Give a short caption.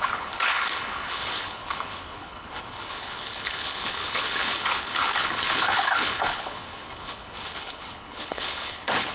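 Hatchet chopping dead poplar wood, limbing a felled pole: about eight sharp single chops at irregular intervals.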